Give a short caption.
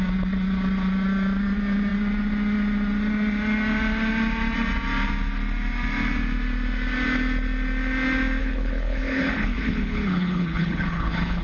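IAME X30 125cc two-stroke kart engine at racing speed, heard from on board the kart.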